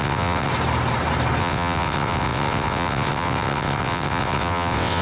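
Remote-control fire rescue truck running with a steady truck-engine-like hum as it drives.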